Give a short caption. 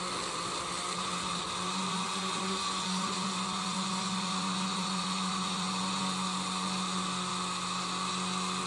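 Small electric grinder (mixer-grinder jar) running, grinding bread slices into crumbs.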